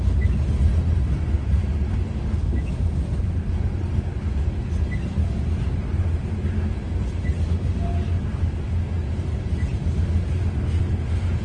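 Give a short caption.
Coal hopper cars of a CSX freight train rolling past.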